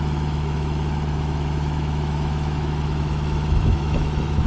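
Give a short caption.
Steady drone of a vehicle's engine on the move.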